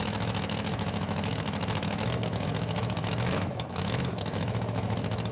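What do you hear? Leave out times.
Boosted V8 engine of a Mustang-bodied outlaw drag car idling loudly and steadily.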